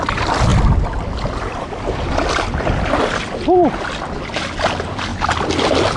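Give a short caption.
Wind buffeting the microphone over the wash of sea surf, with scattered small clicks.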